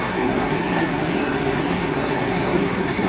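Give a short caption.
Massey Ferguson 385 tractor's four-cylinder diesel engine running steadily under load, pulling a three-tine chisel plough through the soil. A loud, even drone.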